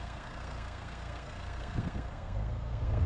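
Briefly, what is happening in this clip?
Dacia Duster on the move: a steady low engine and road rumble.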